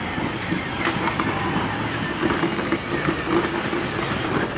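Battery-powered ride-on toy Cadillac Escalade driving: its small electric motor whirring with a faint steady whine, and its plastic wheels rolling over brick paving, with a few small knocks.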